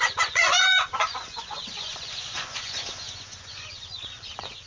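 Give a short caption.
A large flock of desi chickens clucking and chattering non-stop.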